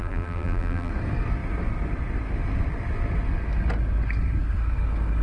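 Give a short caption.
Steady wind buffeting the action camera's microphone as a sailing dinghy moves under sail, with water rushing along the hull.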